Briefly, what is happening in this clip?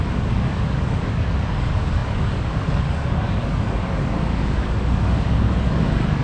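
Steady outdoor roadside ambience: a low rumble of passing traffic mixed with wind on the microphone, with no distinct single event.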